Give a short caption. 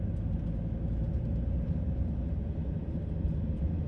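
Car driving along a road, heard from inside the cabin: a steady low rumble of engine and tyre noise.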